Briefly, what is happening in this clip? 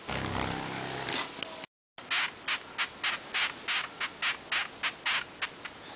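White-striped longhorn beetle (Batocera lineolata) stridulating while held in the fingers.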